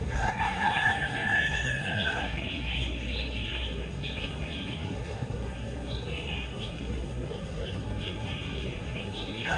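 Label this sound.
rooster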